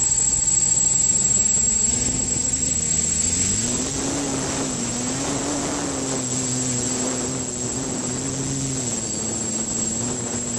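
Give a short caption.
3DR hexacopter's six electric motors and propellers spinning up suddenly, heard from right on one arm.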